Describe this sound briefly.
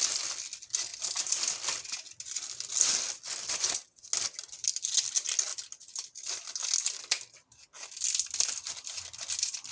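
Scissors snipping dry, crunchy sun-dried banana peels into small pieces, with a plastic bag crinkling underneath: an irregular run of short dry cuts and rustles with brief pauses.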